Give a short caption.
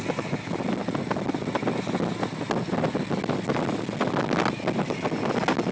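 Motorcycle running at road speed, its engine noise mixed with heavy wind buffeting on the microphone.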